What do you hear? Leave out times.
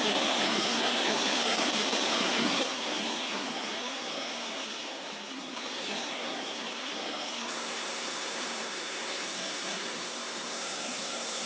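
Floodwater discharging from the Three Gorges Dam's outlets: a steady, loud rush of jetting and churning water. The sound shifts abruptly in level and tone several times.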